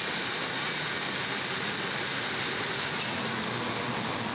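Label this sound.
motorcycle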